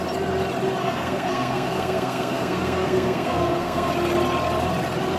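Tractor engine running steadily while it tows a wheeled cultivator across tilled soil, heard close up from the tractor itself. It holds one even pitch that dips slightly now and then.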